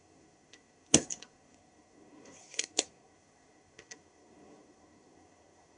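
Spring-loaded solder sucker (desoldering pump) firing with one sharp snap a little over half a second in, pulling molten solder off a capacitor's joint, followed by a few lighter clicks around two and a half seconds in.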